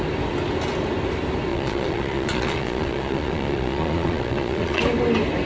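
Steady room hum with a few faint light clicks, and one sharper click about four and a half seconds in.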